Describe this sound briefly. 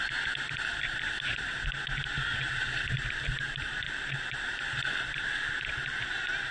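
Wave-pool water surging and splashing: a steady rush of churning water with a dense, irregular crackle of small splashes and spray.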